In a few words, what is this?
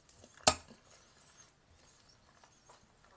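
spoon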